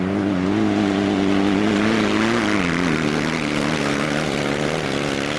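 Off-road racing vehicle's engine running hard under load, a steady drone whose pitch drops about halfway through.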